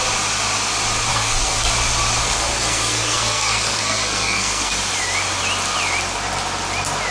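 Steady rain hiss with a low, even rumble underneath. From about halfway in, a bird gives repeated short chirps that dip and rise in pitch.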